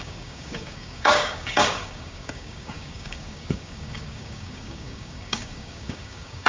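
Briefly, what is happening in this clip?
A clamshell post-hole digger and a long-handled spade jabbing into packed soil while a pole hole is dug by hand.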